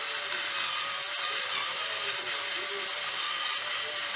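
Stainless-steel spice mill being twisted by hand, its grinder rasping steadily, over the sizzle of onions frying in oil.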